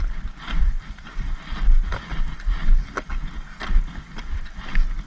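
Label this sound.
footsteps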